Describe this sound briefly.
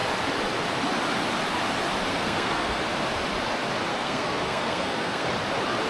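Steady, even rush of a mountain river flowing over rocks and shallow rapids.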